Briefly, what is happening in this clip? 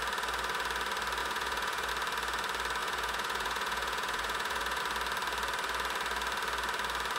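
Super 8 film projector running during transfer.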